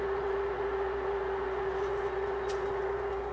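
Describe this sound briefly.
A steady drone.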